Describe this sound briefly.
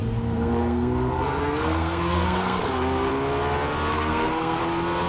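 VW Golf Mk7 GTI's turbocharged four-cylinder, heard through an MST E.V.C catback exhaust, accelerating hard.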